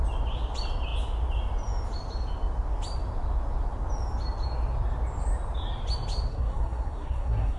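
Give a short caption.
Woodland birds chirping and calling, short high notes scattered throughout, over a steady low rumble of background noise.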